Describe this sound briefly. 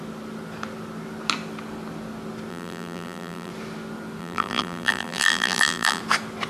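Black screw cap being turned onto a small amber glass jar.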